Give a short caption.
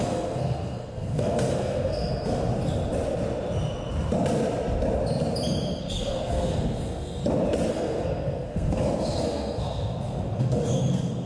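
Squash rally.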